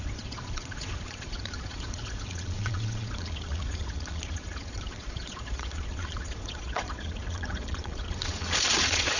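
Shallow woodland creek trickling over stones, with a low rumble on the microphone underneath. A single sharp click comes about six and a half seconds in, and a short burst of rustling comes near the end.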